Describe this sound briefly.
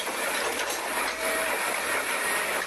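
Crawler crane's steel tracks and gearing making a steady, dense mechanical rattle.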